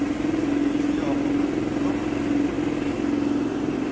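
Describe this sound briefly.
Senci SC6000i 6 kVA petrol inverter generator running at a steady speed with an even hum.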